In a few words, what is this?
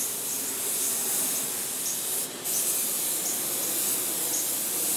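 spray gun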